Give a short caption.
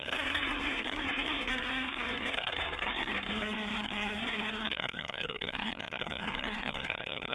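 Sportbike engine running hard on track, its note falling and rising slowly several times as the rider rolls off and back on the throttle. A dense, even rush of wind noise lies over it, heard from on board.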